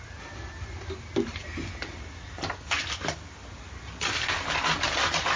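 Large thin plastic bottle of water being handled and shaken, its plastic crackling faintly. There are a few scattered clicks at first, then a dense run of rapid crackles from about three and a half seconds in.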